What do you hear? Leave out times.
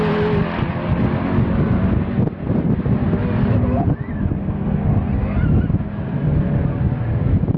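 Drag cars at full throttle down the strip, led by a 1990 Mitsubishi Eclipse pulling away from the camera.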